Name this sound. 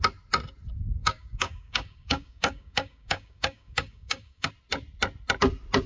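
knocks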